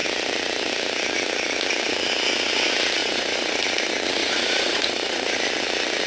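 Small Lego Technic four-wheeled robot driving, its electric motor and plastic gear train whirring steadily, with a few sharp clicks about one and a half, three and a half and four and a half seconds in.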